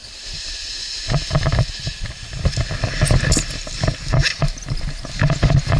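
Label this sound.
footsteps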